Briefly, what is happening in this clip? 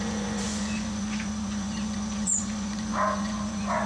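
Farmyard ambience: a steady low machine hum runs throughout.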